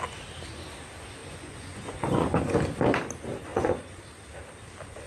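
Knocks and clatter of metal hand tools and pump parts being handled on a wooden floor: a cluster of sharp knocks about two seconds in, the loudest about three seconds in, and a last knock near four seconds.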